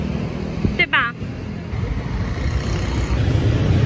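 Street traffic of motor scooters and cars, the low rumble of motorbike engines growing louder through the second half as they pass close by. A brief sliding pitched sound cuts in about a second in.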